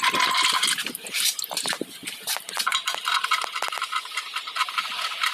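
Hand ratchet and socket clicking in short, irregular runs while turning the bolts of the automatic transmission's oil filter, with metal tool taps against the valve body.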